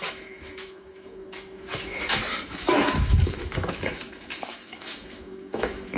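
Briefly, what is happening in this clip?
Steel dog bowl of dry kibble being handled and set down on a tile floor.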